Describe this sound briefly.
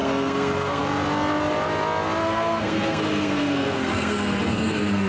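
BMW M3 race car's engine heard from inside the cabin under racing load, its pitch climbing steadily as it accelerates and dipping as it slows for the corners, several times over.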